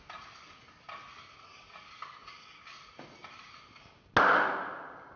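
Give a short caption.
A spoon stirring and scraping in a dish or glass with short, faint, repeated strokes.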